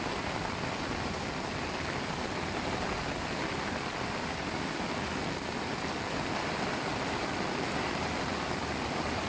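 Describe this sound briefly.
Whitewater rapids of a swollen river rushing steadily, mixed with rain falling.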